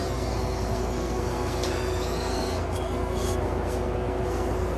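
Fishing boat's engine running steadily: a low drone with a constant hum, over an even hiss.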